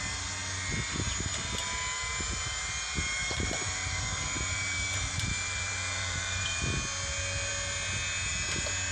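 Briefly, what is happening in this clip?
Steady electrical hum in an AS350 B2 helicopter cockpit during pre-start, with faint whines rising slowly in pitch and scattered clicks as console switches and buttons are pressed.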